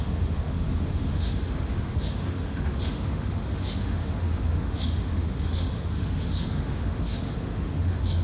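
A bird chirping faintly, short high notes that dip slightly in pitch, repeated about once a second over a steady low rumble.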